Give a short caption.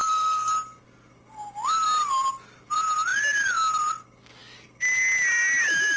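A loud whistled tune: a string of short phrases whose notes swoop up, hold and slide down, with brief pauses between them.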